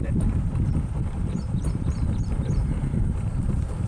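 Wind rumbling and buffeting on the microphone, with a quick run of about five short, high chirps from a small bird a little before halfway.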